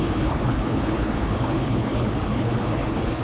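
Walk-in cooler condensing unit running: a steady compressor and condenser-fan hum with even tones. The unit has a refrigerant (Freon) leak, which the technician has yet to find.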